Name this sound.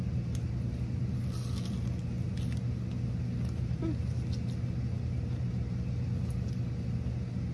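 background hum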